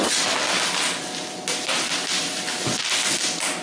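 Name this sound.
cardboard box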